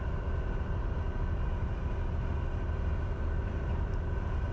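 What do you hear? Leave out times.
Semi-truck driving at highway speed: a steady, unbroken drone of engine and road noise, with several steady tones above it.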